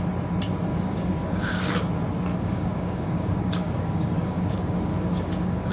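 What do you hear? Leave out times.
Close-up mouth sounds of people eating juicy watermelon.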